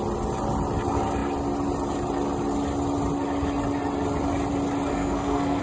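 Air ambulance helicopter climbing away: steady turbine whine and rotor noise with a constant hum.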